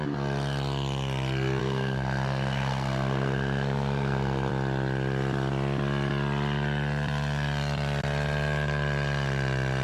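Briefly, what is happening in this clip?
Small single-cylinder four-stroke pit bike engine running hard at fairly steady revs while riding.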